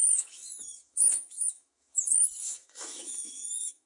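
Squeaky toy ball giving a series of short, high-pitched squeaks that bend in pitch, about five in all, the last one drawn out near the end.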